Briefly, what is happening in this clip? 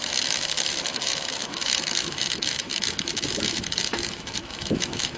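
Steady road and wind noise from riding a bicycle along a lane, broken by several short, low rumbles of wind on the microphone.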